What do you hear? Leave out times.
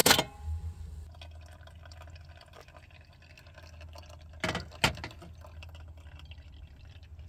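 A few sharp metal clicks as the small pot's folding handle is taken up, over a steady low hum.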